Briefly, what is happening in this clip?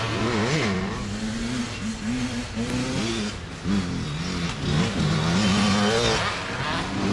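Small youth dirt bike engines revving up and down as the riders work the throttle along the trail, with more than one engine heard at once.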